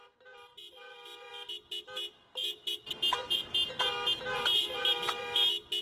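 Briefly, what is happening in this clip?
Many car horns honking in repeated short and long blasts that overlap one another, mixed with sharp metallic clanks from banged pots.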